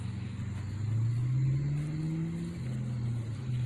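A car engine accelerating on the street: its low pitch rises steadily, drops back about three seconds in, then rises again as it gets louder.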